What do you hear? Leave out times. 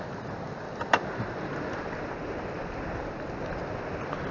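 Steady wind rush on the microphone beside the river.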